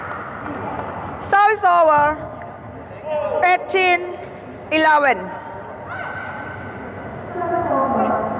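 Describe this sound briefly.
Badminton doubles play: short sharp racket hits on the shuttlecock scattered through.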